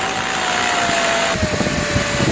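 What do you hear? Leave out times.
Deck noise of a warship underway at sea: wind and the rush of water over a steady machinery hum.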